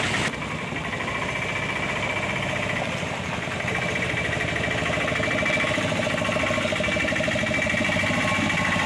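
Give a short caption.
Autorickshaw engines running as the three-wheelers drive through water-filled potholes.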